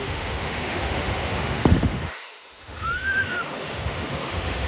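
Sea surf washing onto the beach, mixed with wind buffeting the microphone. The low rumble drops away briefly just past the middle.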